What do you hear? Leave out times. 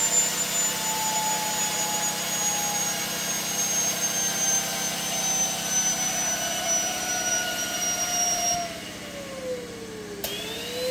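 Air-driven Tesla turbine and three-phase generator spinning at very high speed: a shrill whine over the hiss of compressed air, its pitch sliding slowly down as the turbine slows under the electrical load.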